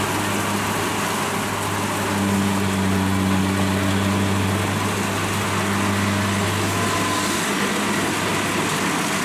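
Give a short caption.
Kubota DC70 Plus combine harvester running steadily as it cuts and threshes lodged rice: a continuous engine and machinery hum.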